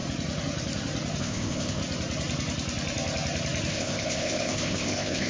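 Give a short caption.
An engine running steadily, with a fast low pulsing throughout.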